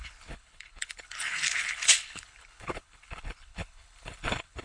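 Rustling handling noise with a sharp click about two seconds in, then a few faint scattered clicks, as the handheld camera is moved about among tall grass.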